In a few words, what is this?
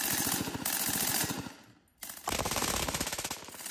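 machine gun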